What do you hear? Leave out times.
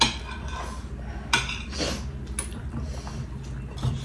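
Eating at the table: a spoon clinking against a ceramic plate a few times, with soft handling noise, over a low steady hum.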